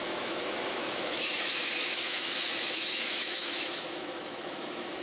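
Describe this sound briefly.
Steady, loud machinery noise of a honey extraction room: the extractors and uncapping line running.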